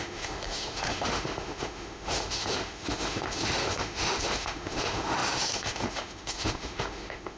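Irregular rustling and scuffing of paper and fabric, a quick uneven run of soft scrapes and ticks. The sharpest tick comes about five and a half seconds in.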